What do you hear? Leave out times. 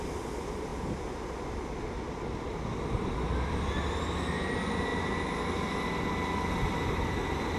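Class 159 diesel multiple unit running into the station: the Cummins diesel engines and wheels on the rails grow steadily louder as it approaches.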